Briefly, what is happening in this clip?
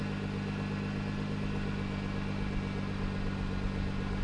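Stock 2024 Nissan GT-R's twin-turbo 3.8-litre V6 idling, heard at the exhaust tips.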